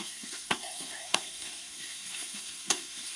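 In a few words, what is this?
spatula on pan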